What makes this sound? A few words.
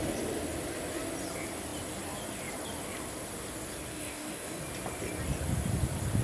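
jet engine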